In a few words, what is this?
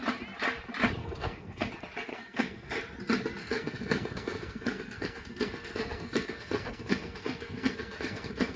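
drum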